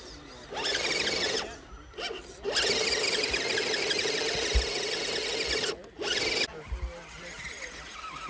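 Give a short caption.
Whine of a 1/10-scale electric RC 4x4 trail truck's motor and gears, coming in on-and-off spurts of throttle.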